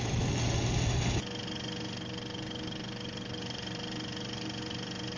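Bolex H16 16mm film camera's spring-wound clockwork mechanism whirring steadily as it runs film. About one and a half seconds in, the sound cuts abruptly to a quieter, very even whir with a clear hum.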